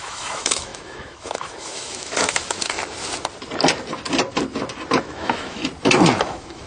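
Dry grass and burrs rustling and crackling as they are cleared away from a van's battery under the hood, with irregular small clicks and knocks.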